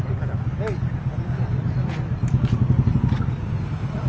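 Outdoor ambience: a steady low rumble under faint voices, with a few sharp clicks in the second half.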